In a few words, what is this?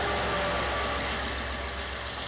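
diesel locomotive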